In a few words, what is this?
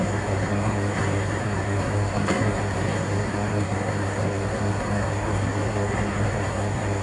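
room noise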